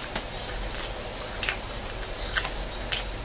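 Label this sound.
chewing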